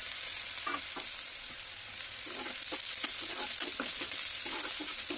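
Chopped onions and green chillies sizzling faintly in oil in a nonstick pan while being fried to light brown, with scattered light scrapes and taps of a steel spoon stirring them, more frequent in the second half.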